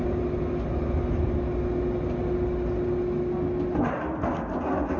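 Steel-drum lid-cutting machine running, a steady mechanical hum with a held tone. About four seconds in it gives way to harsh metal crunching as a toothed blade works on a drum.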